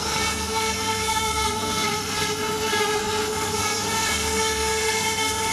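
CNC router spindle cutting wood: a steady whine with several overtones over a rushing cutting noise as the bit carves a relief pattern into the panel.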